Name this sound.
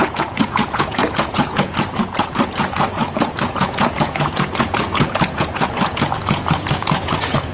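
kitchen prep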